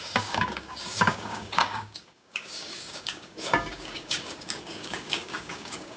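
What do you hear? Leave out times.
Eating at the table: cutlery clinking and tapping on dishes in a steady run of small clicks, with chewing and mouth sounds.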